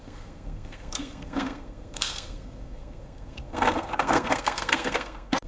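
Clicking and clattering of small hard objects: two short rattles between a half and two seconds in, then a denser clatter of quick clicks from about three and a half seconds in that cuts off just before the end.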